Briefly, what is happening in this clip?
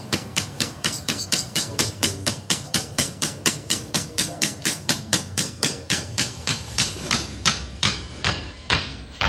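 Traditional Samoan tattooing tools tapping: a wooden mallet striking the toothed tattooing comb. Faint, broken bursts of taps come first.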